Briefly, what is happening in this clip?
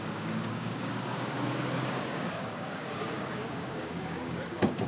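Road traffic on a city street, a steady hum with indistinct voices over it.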